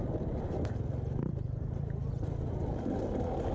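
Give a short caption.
Off-road motorcycle engine heard from the rider's helmet camera while riding a rough, rocky trail. The revs repeatedly rise and fall as the throttle opens and closes, with a few brief lulls when it is shut off.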